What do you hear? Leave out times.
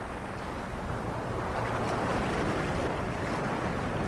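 Ocean surf.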